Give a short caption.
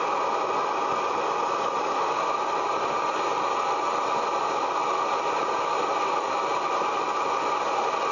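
Propane burner heating the hot tube of a 1905 Reid hot-tube two-cycle oilfield engine, running with a steady roar, before the engine is started.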